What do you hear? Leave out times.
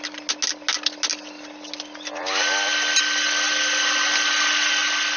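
Hammer blows ringing on red-hot chainsaw guide bar steel on the anvil, a quick run of sharp strikes.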